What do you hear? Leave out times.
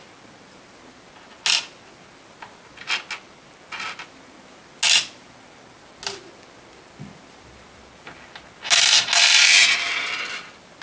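Small brass lighter parts set down one by one on a tabletop, making a series of separate light metallic clicks and taps.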